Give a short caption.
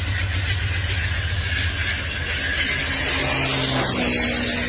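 CSX diesel freight locomotives passing close under power, a loud steady engine rumble mixed with rail noise, starting abruptly.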